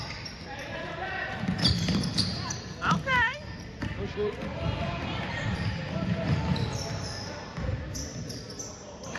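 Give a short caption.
Basketball game in a gym: the ball bouncing on the hardwood court, sneakers squeaking in short high chirps, and voices of players and spectators echoing through the hall.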